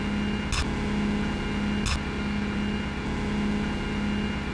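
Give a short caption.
A steady low electrical or mechanical hum, broken by three short sharp clicks.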